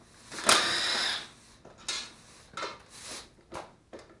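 A cordless drill-driver runs in one short burst about a second in, backing a bolt out of the side cover of a Duromax 440cc single-cylinder engine. Several light metallic clinks and knocks follow as the bolt and tool are handled.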